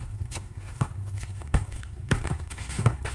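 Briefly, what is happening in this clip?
A basketball bouncing on a concrete road, with flip-flops slapping on the concrete as players run. The thuds and slaps come irregularly, about a dozen sharp hits.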